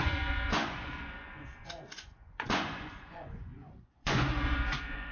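Rifle shots: four loud shots over about four seconds, each followed by a ringing echo that dies away over a second or more, with two fainter shots from elsewhere on the line about two seconds in.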